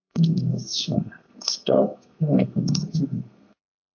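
Speech only: a man's voice speaking a few short words, with dead silence before and after.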